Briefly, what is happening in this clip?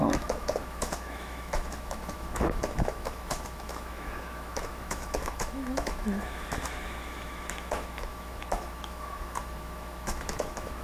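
Typing on a computer keyboard: uneven key clicks.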